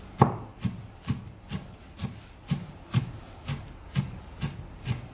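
Large kitchen knife slicing green onion stalks on a wooden chopping board: a steady run of knife strokes, about two a second, each ending in a knock of the blade on the wood.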